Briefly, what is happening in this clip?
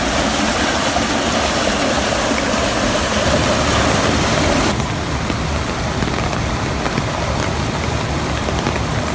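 Rain falling and floodwater running, a steady rushing noise that changes abruptly a few times. It starts as rain on a wet road beside a flooded ditch, grows louder as water rushes around a storm-drain box, and ends with runoff pouring down a concrete spillway.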